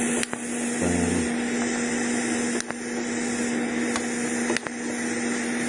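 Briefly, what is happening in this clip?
TIG welding set tack-welding thin stainless steel.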